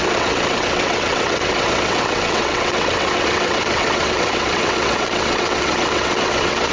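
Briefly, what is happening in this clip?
Skoda Superb 1.9 TDI four-cylinder turbodiesel (engine code BSV) idling steadily.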